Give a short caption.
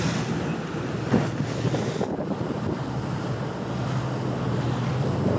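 Wind buffeting the microphone over the rush of the sea and a boat's wake, with a low steady engine hum beneath.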